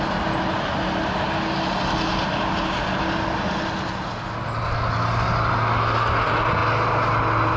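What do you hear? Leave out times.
Claas self-propelled forage harvester chopping maize, its engine and cutterhead running at a steady working hum, with the tractor hauling the silage trailer alongside.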